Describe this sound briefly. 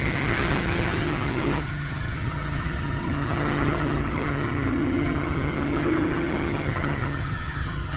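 Onboard sound of a Honda CRF250L's single-cylinder engine running as the bike rides a rough mountain track, with road noise.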